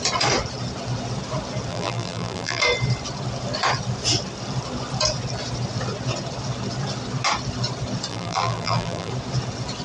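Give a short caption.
A stirring utensil knocking and scraping against the side of a metal pot as shrimp in sauce are turned, about ten irregular clacks, over a low steady hum.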